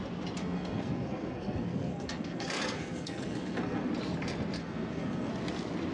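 Busy city street: a steady rumble of traffic and an engine hum, with a few sharp clicks and knocks about two and a half seconds in.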